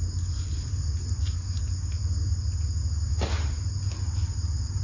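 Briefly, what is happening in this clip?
Steady high insect chorus.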